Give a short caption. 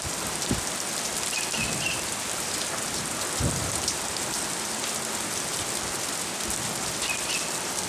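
Steady rain pattering, with several dull low booms at irregular intervals. The booms are unexplained: the recorder says they come only when it rains and are too rhythmic to be thunder.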